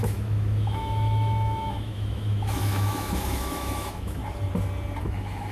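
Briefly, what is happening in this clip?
SkyCut C24 vinyl cutting plotter's motors whining as the tool carriage travels in short moves across the printed vinyl sheet, starting and stopping with a few clicks, under a steady low hum. The plotter is reading the sheet's registration marks before a recut.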